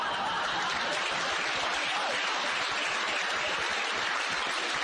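An audience applauding loudly and steadily, in reaction to a line from the stage.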